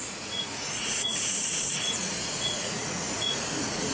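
A short high beep repeats evenly about every three-quarters of a second, the pulse tone of a patient monitor, over the hiss of a surgical suction aspirator that swells about a second in.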